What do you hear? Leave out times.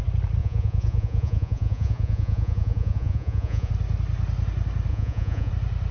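Off-road vehicle engine running under way with a heavy, steady low rumble.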